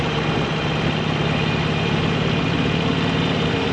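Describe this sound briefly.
Motorcycle engine running steadily on the move, under a steady rush of wind and road noise.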